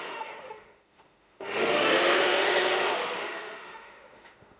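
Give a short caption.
Ninja Foodi Power Blender running its preset power smoothie program on a single-serve cup of oranges, yogurt, milk and frozen blueberries.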